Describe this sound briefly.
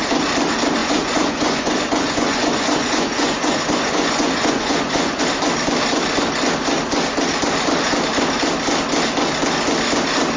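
Homemade gravity-lever and flywheel machine running: a rapid, steady, rhythmic mechanical clatter of knocks over a steady hum.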